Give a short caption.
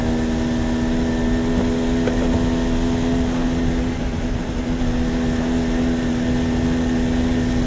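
Small Polini-tuned moped engine running at a steady cruising speed, a constant high-pitched drone with wind and road noise.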